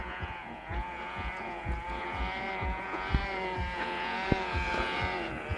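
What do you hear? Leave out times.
Radio-controlled model airplane's motor buzzing in flight, its pitch wavering up and down as it manoeuvres.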